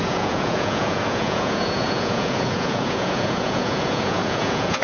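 Woodworking door-frame tenoner with circular-saw units running: a loud, steady machine noise, with a short sharp knock near the end.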